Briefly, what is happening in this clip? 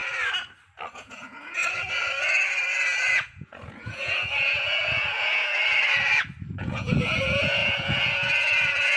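Young pig squealing loudly and repeatedly in distress as it is lifted and carried in a man's arms.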